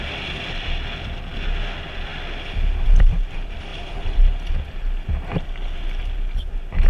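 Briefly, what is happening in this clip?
Trek Remedy full-suspension mountain bike riding fast down a dry, rocky dirt trail: tyres crunching over dirt and loose stones, the bike rattling, and wind rushing over the microphone.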